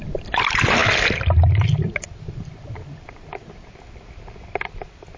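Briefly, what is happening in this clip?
Underwater sound picked up by a diver's camera.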